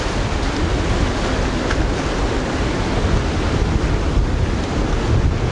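Ocean surf breaking and washing over a rocky ledge in a steady rush, with wind buffeting the microphone.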